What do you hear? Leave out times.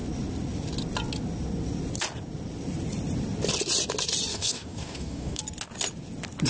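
Metal utensils and dishes clinking and scraping in kitchen handling, over a steady low rumble.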